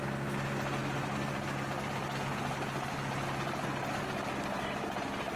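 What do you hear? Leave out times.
Kubota DC-70G combine harvester's diesel engine running steadily as the machine works through deep mud, a low, even drone.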